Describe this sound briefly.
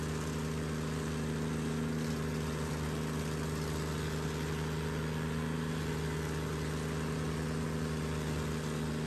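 Carlton SP7015 TRX tracked stump grinder running steadily at working speed, its cutter wheel chewing through a stump and throwing wood chips, a loud engine hum under a rough grinding noise.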